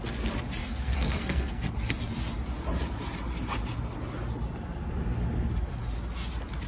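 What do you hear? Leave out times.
Handling of a nylon insulated food-delivery bag: irregular rustling, light scraping and small clicks of fabric and straps, over a low steady rumble.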